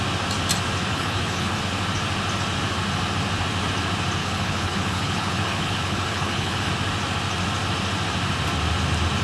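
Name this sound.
hand tools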